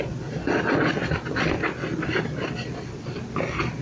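Cardboard box flaps being pulled open and handled, giving a few short scraping, rustling bursts.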